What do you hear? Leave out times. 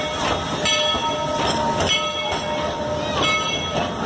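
A narrow-gauge steam train rolling slowly past.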